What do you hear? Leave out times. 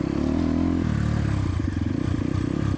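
Motorcycle engine running on the move.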